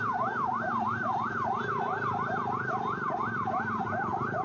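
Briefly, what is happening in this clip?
Police siren on a rapid yelp, a fast rising-and-falling wail that keeps going without a break, over a low background rumble.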